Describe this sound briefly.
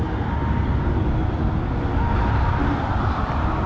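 Steady low wind rumble on the microphone.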